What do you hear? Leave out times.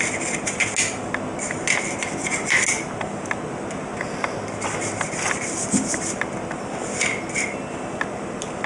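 Wet toothbrush scrubbing a phenolic fuse-block part in short bursts of brushing strokes.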